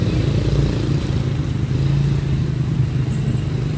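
Low, steady drone of an engine running, with no change in pitch or level.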